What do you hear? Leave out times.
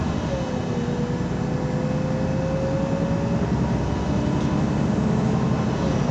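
Cabin of an articulated MAN Lion's City G bus under way, with its MAN E2876 CNG engine and ZF Ecolife six-speed automatic gearbox.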